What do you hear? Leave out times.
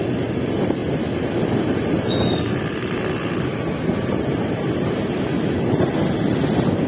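Ride on a moving motorcycle: steady wind rush over the microphone with the engine running underneath.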